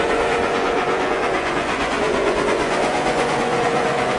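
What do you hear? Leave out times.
Train running on the rails with a dense, rapid clatter.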